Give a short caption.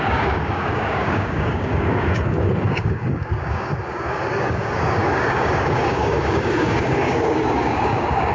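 Jet airliner engines roaring steadily as aircraft take off and climb out.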